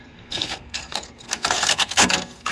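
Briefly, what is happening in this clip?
Rusted sheet steel of a Ford Cortina Mk4's bulkhead crackling and snapping as fingers pick at it and break the corroded flakes away.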